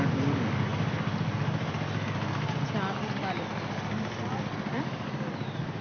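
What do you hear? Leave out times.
Steady low motor-like hum throughout, with faint voices in the background.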